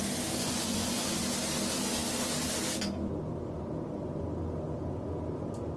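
Spray gun hissing steadily as it sprays activator onto the transfer film floating in a hydro-dipping tank, the step that softens the film's ink before the part is dipped. The hiss cuts off abruptly about three seconds in, leaving a low steady hum.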